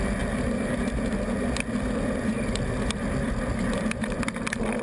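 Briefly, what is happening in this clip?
Renault 5 GT Turbo's turbocharged four-cylinder engine working hard, heard from inside the rally car's cabin. The engine note climbs and drops back again and again.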